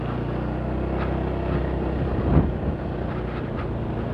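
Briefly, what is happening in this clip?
Motorcycle engine running as the bike is ridden over a rough dirt track, its pitch rising and falling with the throttle.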